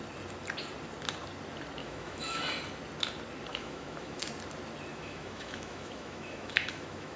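Close-up sounds of eating soft red velvet cake with cream frosting: a brief soft squish as the cake is pulled apart, then scattered wet mouth clicks and lip smacks as she chews, over a steady hiss. A sharp smack near the end is the loudest.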